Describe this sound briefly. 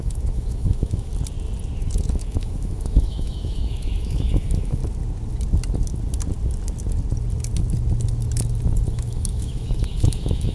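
Campfire crackling: irregular sharp pops and snaps over a low steady rumble.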